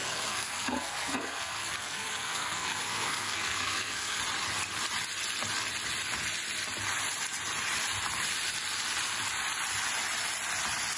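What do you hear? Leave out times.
Chicken curry sizzling in a frying pan as chopped cauliflower is stirred into it, steady throughout.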